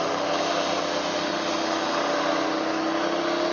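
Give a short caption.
Airboat's engine and large caged air propeller running at speed.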